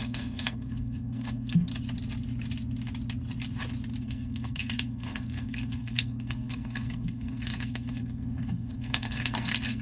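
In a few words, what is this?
wrapper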